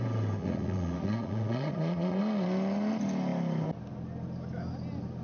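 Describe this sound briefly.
Engine of a 4x4 off-road trial buggy revving hard over and over.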